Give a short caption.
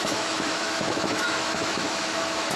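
Steady jet-aircraft hum and hiss with a constant low whine, and many irregular distant firework pops and crackles over it.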